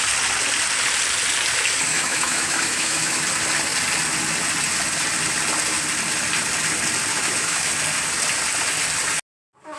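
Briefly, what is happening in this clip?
Small waterfall splashing steadily down onto rocks.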